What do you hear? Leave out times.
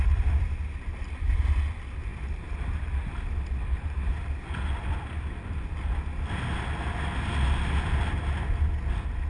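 Skis hissing and scraping over groomed, packed snow during a run, with wind buffeting the GoPro Hero 2's microphone as a low rumble.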